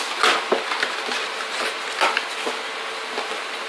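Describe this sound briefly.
Scattered clicks, taps and knocks from cardboard boxes and packaging being handled on a wooden desk.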